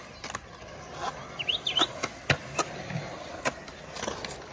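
Skateboard with Independent trucks rolling over a concrete skatepark floor, the wheels giving a steady rolling noise broken by about eight sharp clacks as the board passes over joints and rough patches.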